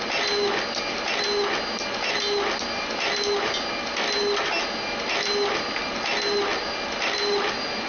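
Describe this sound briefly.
Epson Stylus 740 inkjet printer printing a photo.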